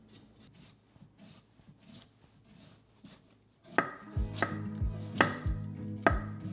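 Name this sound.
kitchen knife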